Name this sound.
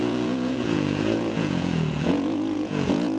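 dirt bike engine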